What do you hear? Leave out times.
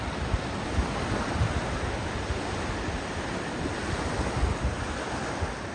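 Sea surf rushing steadily on the beach.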